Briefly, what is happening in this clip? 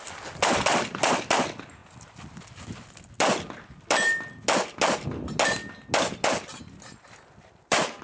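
Semi-automatic pistol firing about twenty shots in quick pairs and short strings, with brief pauses between groups.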